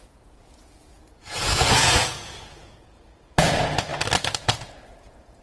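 A large firecracker going off inside a closed washing machine drum: a loud rushing blast swells about one and a half seconds in and fades, then a sudden sharp bang comes a couple of seconds later, followed by a quick run of crackles.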